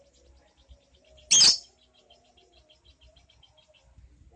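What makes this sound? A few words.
lovebird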